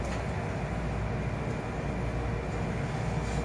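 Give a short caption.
Hong Kong MTR Kwun Tong line M-train running underground, heard from inside the car: a steady rumble of wheels and running gear as it moves along a station platform.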